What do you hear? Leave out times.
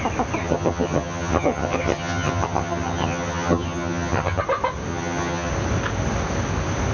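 Chickens clucking among many small birds chirping in quick, short downward notes.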